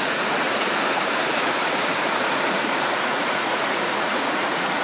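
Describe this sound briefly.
Rain-swollen, muddy stream rushing fast over rocks in a stone-and-concrete channel: a steady, loud roar of running floodwater.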